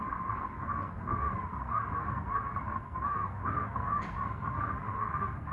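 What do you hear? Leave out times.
Wood fire burning in a fireplace, with scattered small crackles over a steady, wavering mid-pitched tone.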